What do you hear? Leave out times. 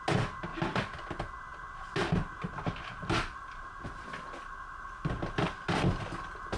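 Tackle boxes being handled and opened: a string of sharp clicks and knocks.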